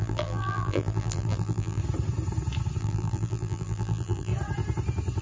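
Steady low rumble from the stove, with a few faint ticks and crackles as cumin seeds begin to heat in oil in a nonstick frying pan.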